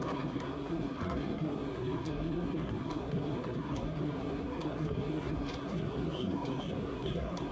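Roll-fed label printer running as a printed sticker roll feeds through. It makes a steady hum with a couple of constant tones, and a few faint clicks come near the end.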